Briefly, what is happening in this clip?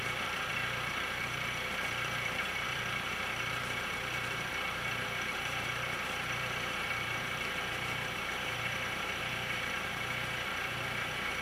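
An automotive A/C refrigerant service station running through one stage of its cycle.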